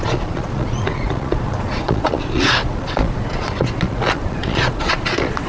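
Sulphur-crested cockatoo pecking at bird seed on a wooden board and shuffling its claws on the wood, close to the microphone: irregular sharp taps and clicks, the loudest a little over three seconds in.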